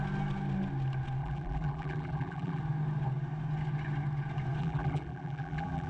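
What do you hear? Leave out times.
Mazda MX-5 race car's four-cylinder engine running hard under racing load, heard from inside the caged cabin. Its note steps down and climbs again several times as the car drives through corners.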